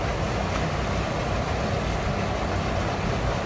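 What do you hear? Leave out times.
Steady rushing of flowing canal water, with a low rumble underneath and no distinct splashes.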